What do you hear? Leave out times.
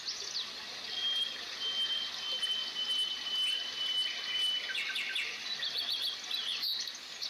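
Rocky mountain stream rushing over boulders, a steady hiss of water, with songbirds calling over it.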